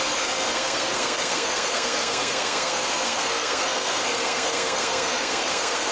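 Canister vacuum cleaner running steadily as a constant airy noise, its hose drawing suction through a linear book scanner, which uses the airflow to turn the book's pages.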